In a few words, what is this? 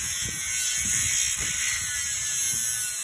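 grinder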